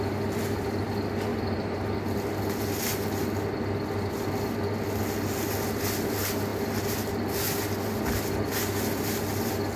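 A steady low mechanical hum with a handful of light clicks scattered through it.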